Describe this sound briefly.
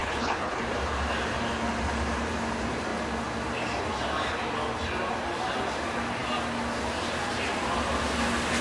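Shinkansen 700 series train rolling past a station platform: a steady rumble of wheels and running gear with a faint hum.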